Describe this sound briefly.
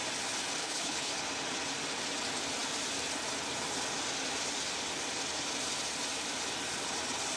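AH-64D Apache attack helicopters running on the ground, their twin turboshaft engines and rotors making a loud, steady noise.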